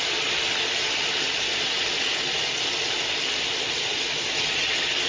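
Salmon cubes and shrimp sizzling in hot oil in two frying pans: a steady hiss.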